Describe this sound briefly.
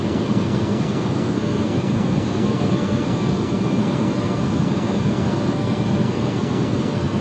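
Steady cabin noise inside an Embraer E175 jet airliner on approach: the rush of air and its twin turbofan engines, with a few faint steady whining tones over it.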